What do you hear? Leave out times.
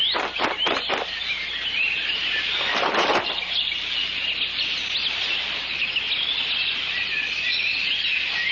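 Small birds chirping and singing continuously in many short high calls.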